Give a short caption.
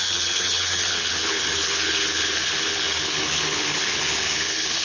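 Angle grinder with a cutting disc cutting lengthwise along the bottom of a steel tractor-trailer drawbar.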